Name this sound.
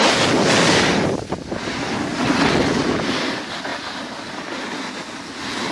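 snow sliding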